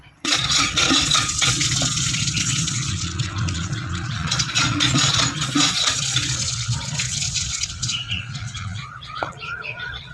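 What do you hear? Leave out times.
Birds chirping.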